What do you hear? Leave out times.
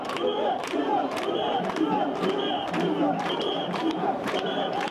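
A crowd of mikoshi bearers shouting a rhythmic chant in unison as they carry a portable shrine.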